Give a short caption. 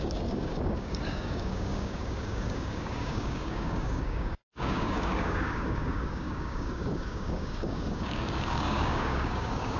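Wind noise buffeting a GoPro's microphones during a road-bike ride in city traffic.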